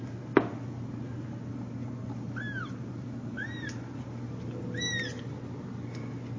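Young Ragdoll kittens mewing: three short, high mews about a second apart, each rising and then falling in pitch. A single sharp click comes less than half a second in and is the loudest sound.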